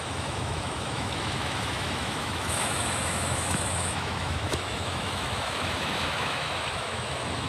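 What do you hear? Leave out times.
Steady outdoor background noise: an even hiss over a low, engine-like drone, with a few faint clicks.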